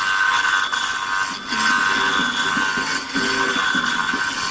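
Wood lathe turning a laminated padauk and oak hammer handle mounted off-centre, with a hand-held turning tool cutting it to an oval: a steady hiss of shavings over the lathe's whine, stopping abruptly near the end.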